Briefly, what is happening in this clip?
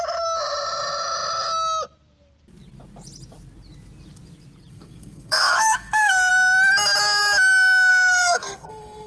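Roosters crowing: three separate full crows.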